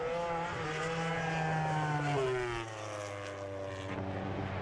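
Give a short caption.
MotoGP race bikes with 1000 cc four-cylinder engines passing at speed one after another. The engine pitch climbs and drops again and again, through the gear changes and as each bike goes by.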